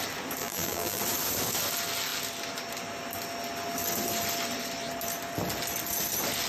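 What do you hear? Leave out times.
Shark vacuum cleaner running over carpet with a steady whine, crunchy debris crackling and rattling as it is sucked up.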